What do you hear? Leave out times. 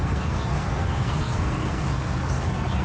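Birds chirping faintly here and there over a steady low rumble on the microphone.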